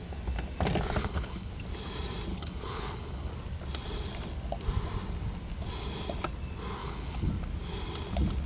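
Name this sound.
handling noise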